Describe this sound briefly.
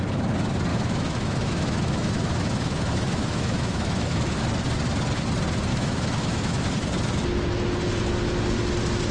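Massey Ferguson 38 combine harvester running steadily under load while cutting field beans, a dense mechanical din of engine and threshing gear.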